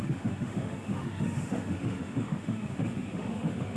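Passenger train running at speed, heard from inside a carriage: a steady low rumble of the wheels on the rails with continuous rattling.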